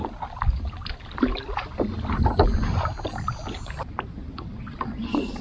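Small chop slapping and sloshing against a paddleboard hull, with wind rumbling on the microphone and irregular knocks and clicks from handling gear on the board.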